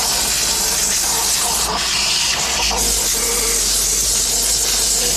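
A steam cleaner hissing steadily while a vacuum runs alongside it, both worked together on the car's console trim and seams, the steam lifting the dirt as the vacuum sucks it up.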